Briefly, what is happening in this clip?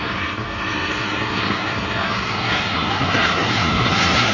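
Twin-engine widebody jetliner on final approach to land.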